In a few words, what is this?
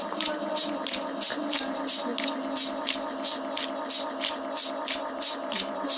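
percussion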